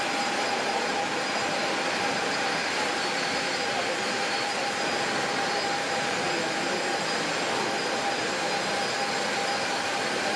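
Jet airliner engines running on the airport apron: a steady whine and rush with a thin high tone held throughout.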